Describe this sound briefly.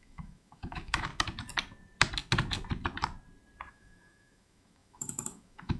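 Typing on a computer keyboard.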